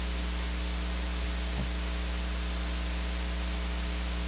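Steady electrical mains hum with a constant hiss from the sound system, unchanging throughout.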